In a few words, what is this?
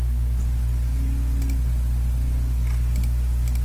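computer mouse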